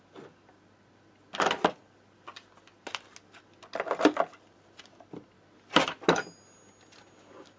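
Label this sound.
tools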